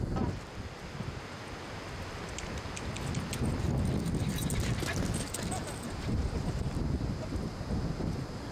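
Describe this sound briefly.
Wind buffeting the camcorder microphone, a gusty low rumble that rises and falls.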